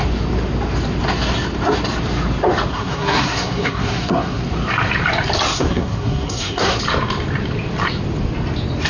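Irregular water splashes and drips from hand-washing a motor scooter out of a bucket, with short sharp splashes roughly once a second.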